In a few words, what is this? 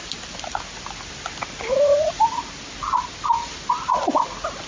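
rooster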